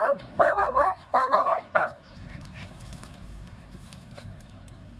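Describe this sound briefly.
West Highland White Terrier barking in two volleys of short, sharp barks.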